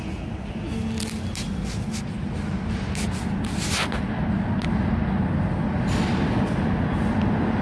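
New York City subway train approaching the station through the tunnel, its low rumble growing steadily louder, with a few sharp clicks between about a half and three and a half seconds in.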